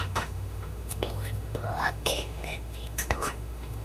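A girl whispering close to the microphone, breathy and hissy, over a faint steady low hum.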